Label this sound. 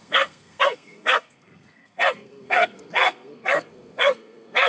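dog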